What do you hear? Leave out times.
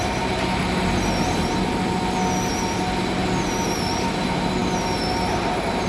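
Power cable extrusion line running during a test run on 4 mm² cable.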